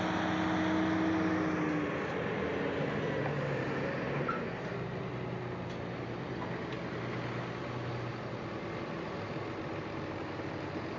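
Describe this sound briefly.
Tractor engines running steadily with a Usarya stone picker working behind them.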